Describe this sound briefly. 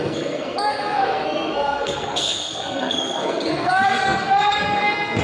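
Basketball game sounds echoing in a gym: a ball dribbled on the hardwood floor, brief high sneaker squeaks, and players and spectators calling out.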